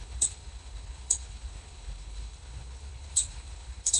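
Three sharp computer mouse clicks, spaced one to two seconds apart, over a low steady hum.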